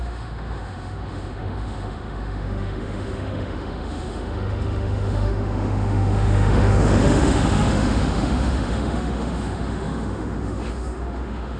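Tata heavy truck's diesel engine rumbling as the truck drives up close, loudest about six and a half to seven and a half seconds in, then easing off.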